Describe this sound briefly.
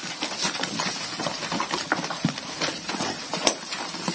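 A group of pigs feeding together at a trough, chomping and slurping a wet mash of feed and water in a steady, irregular crackle of small wet clicks.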